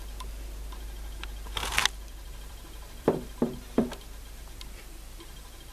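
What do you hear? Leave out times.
Handling noise.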